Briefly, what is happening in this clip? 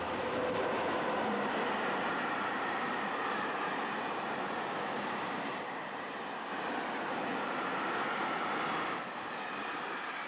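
A train passing along the track, wheels running on the rails in a loud steady rush with a few sharp clicks.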